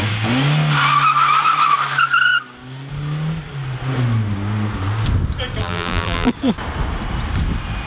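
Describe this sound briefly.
Vauxhall Astra hatchback's engine revving and pulling away.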